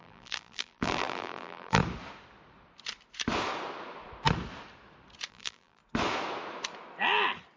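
Pump-action shotgun fitted with a Raptor grip fired four times, about two and a half seconds apart, each blast ringing out afterwards. Sharper, thinner gunshots from other guns on the range crack in between.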